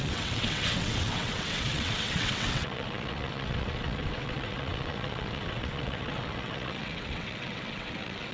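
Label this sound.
fire engine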